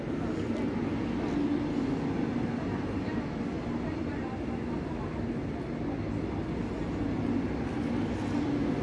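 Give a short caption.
Israel Railways passenger train rolling slowly past close by along the platform.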